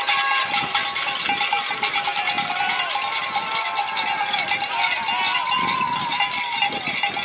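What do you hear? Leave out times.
Cowbells ringing steadily at the trackside.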